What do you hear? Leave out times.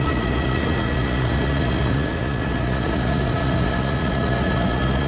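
Helicopter in flight heard from inside the cabin: a loud, steady engine and rotor drone with several constant high whining tones over it.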